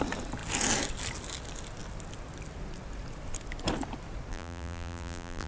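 Shallow seawater stirred by a hand reaching in: a brief splash and slosh about half a second in, then small drips and ticks, with a sharper tap about three and a half seconds in.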